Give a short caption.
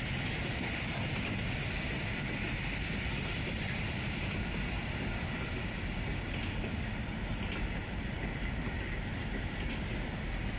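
Train of bulk hopper wagons rolling slowly by, pushed by an ST44 diesel locomotive.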